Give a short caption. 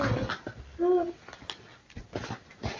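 Fabric backpack being handled: rustling and small clicks as items are pushed into a pocket.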